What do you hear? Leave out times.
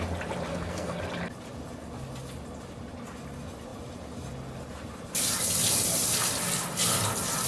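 Tap water running hard into a stainless steel sink, splashing off a gloved hand rinsing plastic containers.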